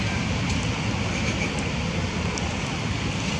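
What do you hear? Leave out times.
Steady rushing wind noise on the microphone, with a low rumble and a few faint clicks.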